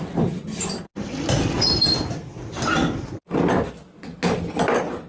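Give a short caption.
Metal sewing-machine parts and tools being handled and fitted to a sewing machine head.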